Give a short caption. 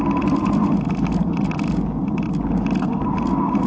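Cars overtaking close on a rain-wet road, heard from a moving bicycle.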